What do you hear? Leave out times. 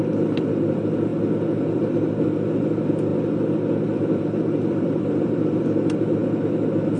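Steady low hum of background noise, with a few faint clicks as small model parts are handled.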